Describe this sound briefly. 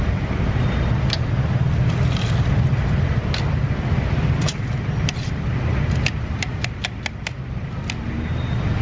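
Steady rumble of road traffic.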